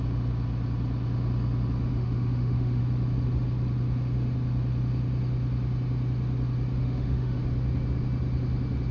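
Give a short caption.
Diesel engine of a 2015 MAN A20 Lion's City Ü city bus idling steadily while the bus stands still, heard from inside the passenger cabin as a deep, even hum with a faint higher whine.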